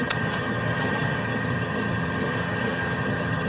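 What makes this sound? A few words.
mains hum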